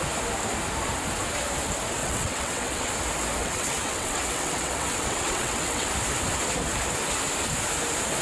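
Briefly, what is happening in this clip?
Heavy downpour: steady hiss of rain on flooded ground.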